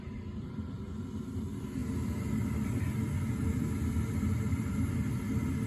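Gas rushing unlit out of a Bryant furnace's burner manifold, a steady low rush that grows louder about two seconds in, with a faint steady hum. The gas valve is open but the hot-surface igniter shows no glow: a failed igniter, the cause of a code 34 ignition-proving failure.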